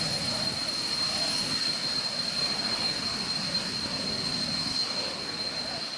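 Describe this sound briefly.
CM.170 Magister's twin Turbomeca Marboré turbojets running as the jet taxis by, a steady high whine over a rumble that fades slowly as it moves away.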